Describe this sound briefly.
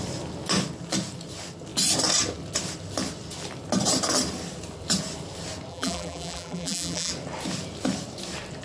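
A steel spatula scraping and stirring coarse-ground moong dal around a heavy iron kadhai in repeated uneven strokes, as the dal roasts slowly in ghee over a medium wood fire.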